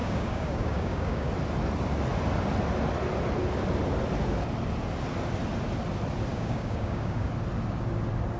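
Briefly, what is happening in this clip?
Steady outdoor sea noise: wind buffeting the microphone and water washing.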